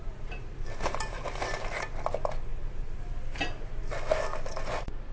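Raw crab pieces tipped into a metal pot of thick masala, hard shells clattering against the pot and a metal ladle in two bursts, about half a second in and again about three and a half seconds in.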